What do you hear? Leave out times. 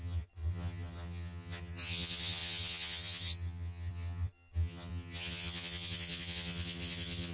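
Olive-backed sunbird singing.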